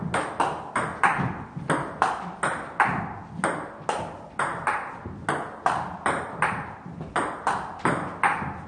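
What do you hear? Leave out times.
Table tennis rally.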